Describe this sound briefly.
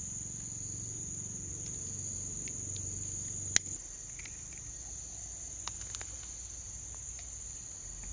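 Steady high-pitched chorus of insects, with a handful of short sharp clicks scattered through.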